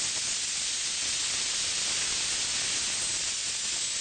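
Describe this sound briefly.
Steady high hiss of wind and road noise on a camera riding on a moving motorcycle, broken by a few brief dips in which short whistling tones sound.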